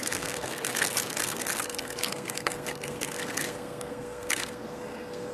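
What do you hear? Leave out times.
Handling noise of a wire and a hand tool being worked close to the microphone.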